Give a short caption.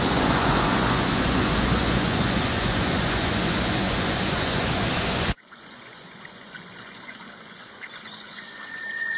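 Outdoor ambience.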